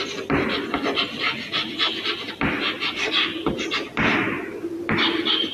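Chalk writing on a chalkboard: faint scratchy strokes, broken by sharp taps as the chalk strikes the board, the clearest about half a second in, near the middle, after four seconds and near the end.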